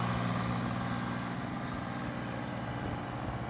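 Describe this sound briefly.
New Holland 8080 combine harvester cutting wheat, its engine and threshing machinery running with a steady low hum.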